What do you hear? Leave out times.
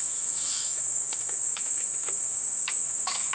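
Crickets chirring, a steady high-pitched insect chorus.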